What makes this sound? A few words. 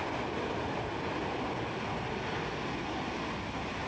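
jet engine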